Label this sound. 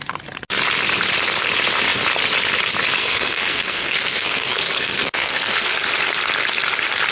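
boiling stew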